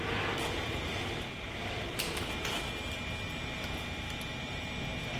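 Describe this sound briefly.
Four-metre humanoid robot's leg actuators whirring in swells as it shifts its weight side to side while stepping sideways, over a steady mechanical hum.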